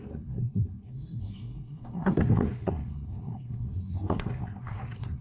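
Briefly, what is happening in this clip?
Kayak paddling.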